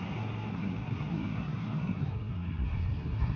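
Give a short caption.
Off-road truck engine running steadily while driving through mud, with a low, even rumble; the pitch eases up a little.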